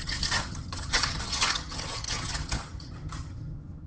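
Wrapper of a Panini Prizm basketball card pack crinkling and rustling in irregular bursts as it is opened and handled, dying away near the end.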